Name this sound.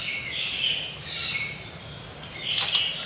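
insect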